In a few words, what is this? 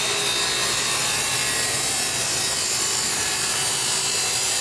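machine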